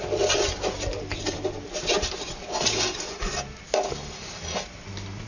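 Handling noise from a metal-cased LCD screen separator as it is turned over and set down on a table: rubbing and scraping with a few sharp knocks. Near the end come small hand tools being picked up.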